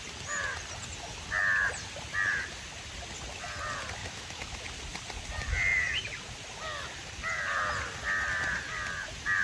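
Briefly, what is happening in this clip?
Crows cawing in repeated bouts of several calls, with a few low rumbles of wind against the microphone.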